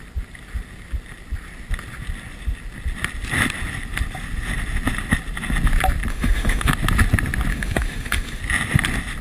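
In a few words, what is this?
skis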